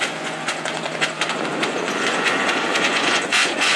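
Engines of several front-wheel-drive stock cars running at low speed together in a pace lineup: a steady engine drone with scattered crackles.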